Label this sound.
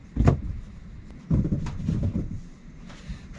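knocks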